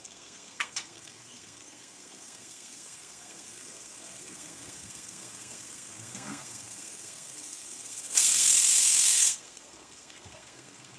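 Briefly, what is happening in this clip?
Chopped onions sizzling steadily in hot oil in a frying pan.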